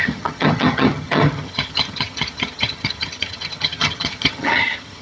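A few knocks, then a fast, even run of light clicks, about six a second, as the hand pump of a blowtorch is worked to build pressure, with a short hiss near the end.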